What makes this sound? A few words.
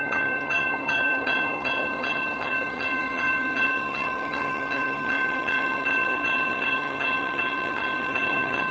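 crossing bell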